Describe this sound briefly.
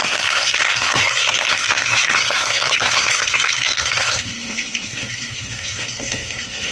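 Whole tilapia frying in hot oil in a wok: a dense sizzle full of small crackles and pops.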